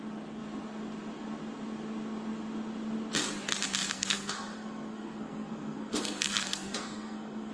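MIG welder tack-welding thin muffler sheet steel: three short bursts of arc crackle, each about a second long, over a steady hum.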